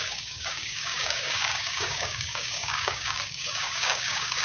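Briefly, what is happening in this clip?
Dry fallen leaves crackling and rustling under footsteps, an uneven run of many small crunches, over a steady high-pitched hiss.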